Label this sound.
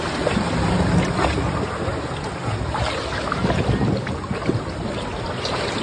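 water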